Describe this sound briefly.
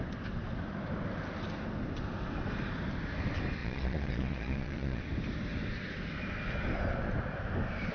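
Steady low outdoor rumble of wind and passing traffic across the open pier.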